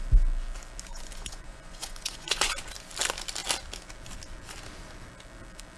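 A Panini Select baseball card pack's wrapper being torn open and crinkled by hand as the cards are pulled out: soft scattered crackles, busiest around the middle.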